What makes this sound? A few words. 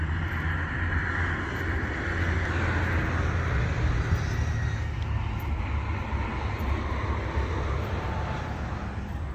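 vehicle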